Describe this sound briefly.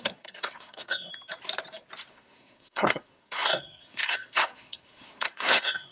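Loose saw chain links clinking and rattling, and small metal parts clicking against the steel bar and sprocket, as a Strunk electric chainsaw's chain, plate and side cover are fitted by hand.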